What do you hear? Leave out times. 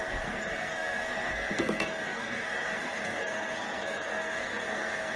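KitchenAid Heavy Duty stand mixer driving its meat-grinder attachment, a steady, loud, high-pitched motor whine as it grinds chunks of venison and pork.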